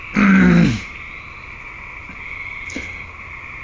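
A man's short grunt, about half a second long, with its pitch falling away at the end. After it there is only a faint steady high tone, with a small click about three seconds in.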